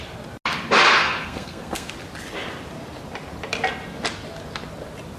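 Plastic timing-belt cover on a Toyota 3S-FE engine being pulled off by hand: a loud scraping rasp about half a second in, then scattered light clicks and knocks as the cover is worked loose.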